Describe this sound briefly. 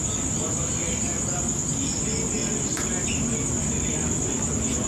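Crickets trilling: one continuous, steady high-pitched trill.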